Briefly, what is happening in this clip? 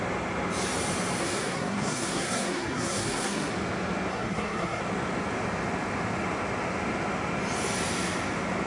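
Metal lathe running steadily while turning a small hose nipple.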